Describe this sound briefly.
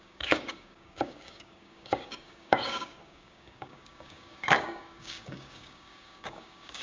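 Chef's knife slicing celery stalks on a wooden cutting board.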